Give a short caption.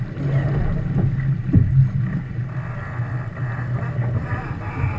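Steady low rush of wind and water as a Viper 640 sport boat sails heeled over through the chop, swelling and easing with the gusts and waves.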